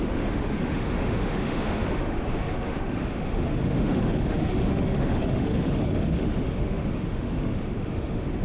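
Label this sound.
wind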